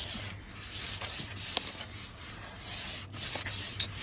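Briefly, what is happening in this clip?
Paper towel rubbed over a cutting board, wiping it with a steady scuffing.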